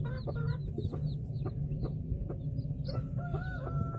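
Newly hatched chicks peeping under a broody hen: many short, falling peeps several times a second over a low steady hum, with a longer held call about three seconds in.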